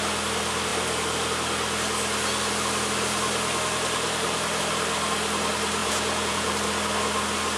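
A narrowboat's diesel engine running steadily as the boat motors slowly along the canal, a constant low drone.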